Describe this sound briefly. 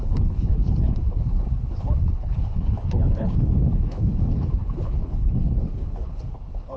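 Wind buffeting an action camera's microphone.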